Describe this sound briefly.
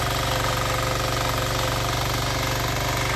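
Power weeder's engine running steadily with a rapid, even firing beat while its rotary tines churn through soil.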